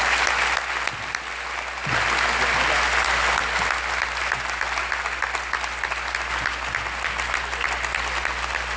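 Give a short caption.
Audience applauding.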